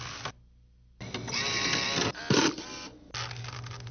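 A brief mechanical whirring, then a single loud clack about two and a half seconds in. A steady low hum comes back near the end.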